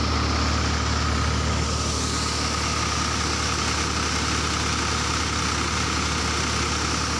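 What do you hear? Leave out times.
Tractor-driven thresher running steadily: a continuous low tractor-engine hum with a steady high whine from the machine.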